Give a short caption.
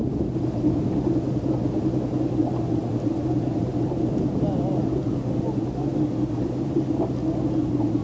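Motorboat engine running steadily at slow speed, a constant low drone.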